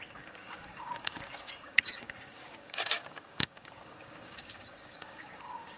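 Bush ambience: scattered bird calls, including a short note repeating every few seconds, broken by a few sharp clicks about one and a half and three seconds in and a brief rustling burst about two and a half seconds in.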